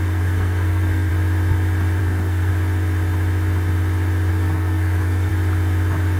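Steady low electrical hum, like mains hum picked up in the recording, with no other clear sound.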